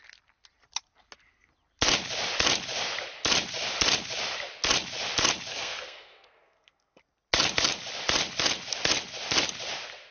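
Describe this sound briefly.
Sako RK95 civilian model in 7.62×39 firing semi-automatic.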